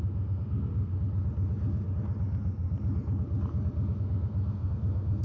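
Harley-Davidson Softail Deluxe's V-twin engine idling with a steady, throbbing low rumble.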